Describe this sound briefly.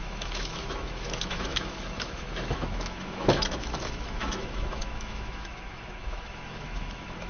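A vehicle's engine running low and steady while it creeps through overgrowth, with branches and twigs scraping, snapping and ticking against the bodywork and windscreen now and then.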